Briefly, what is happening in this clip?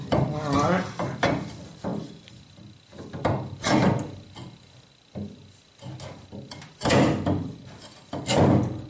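Metal exhaust pipe sections knocking and scraping against the inside of a steel blast cabinet as they are fitted into place: a run of irregular clunks and rubs.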